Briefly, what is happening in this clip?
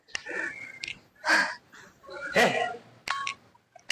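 Players' voices and calls on an indoor badminton court during a rally.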